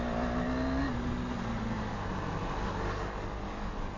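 KTM Duke 390's single-cylinder engine pulling at about 45 km/h, its note rising for about a second, then easing off and holding steady.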